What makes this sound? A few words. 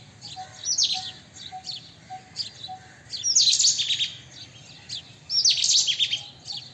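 bird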